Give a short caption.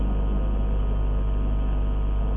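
Steady electrical mains hum with a buzz of overtones.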